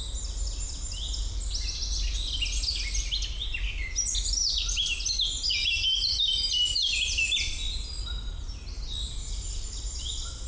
Eurasian Blackcap solo. Common Chiffchaff announcing bad weather (the repetitive toui ? toui ? toui ?)
Montigny-le-Tilleul, Belgium, 3 June 2018